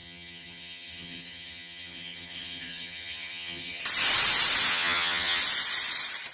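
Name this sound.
plasma cutter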